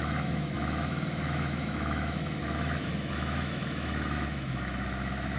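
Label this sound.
tractor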